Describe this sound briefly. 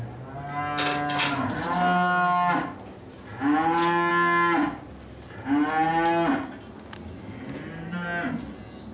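Dairy cows mooing repeatedly.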